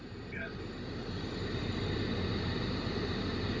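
Compact track loader running a hydraulic brush cutter as it mows down standing corn, a steady machine drone that grows gradually louder.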